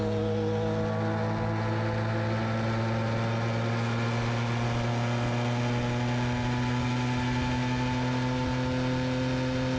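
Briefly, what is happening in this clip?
Onboard sound of a moped engine accelerating under load.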